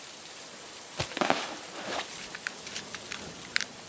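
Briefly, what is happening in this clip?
Steady rain falling, with scattered drips and a few sharp knocks.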